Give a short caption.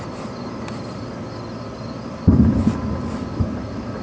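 Distant aerial firework shell bursting.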